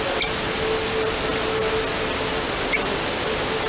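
Rufous-collared sparrow (tico-tico) giving two short, sharp chip calls about two and a half seconds apart, the first much louder, over a faint steady hum.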